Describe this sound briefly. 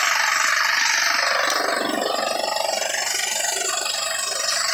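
Chaff cutter running under load, chopping dry straw and blowing the cut chaff out in a steady, dense rush of noise.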